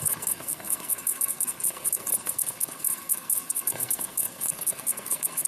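An insect, cricket- or grasshopper-like, chirping in fast, regular, very high-pitched pulses, about eight a second.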